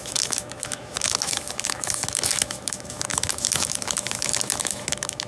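Clear plastic packaging of a foam sticker pack crinkling as it is gripped and shifted in the hands: irregular sharp crackles in bunches.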